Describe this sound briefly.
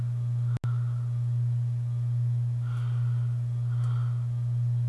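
A steady low-pitched hum, one unchanging tone, with faint soft sounds above it.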